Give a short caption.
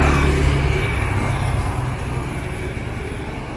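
A motor vehicle passing on the street.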